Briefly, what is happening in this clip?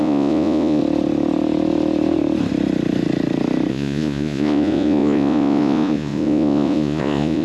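KTM enduro motorcycle engine running while riding.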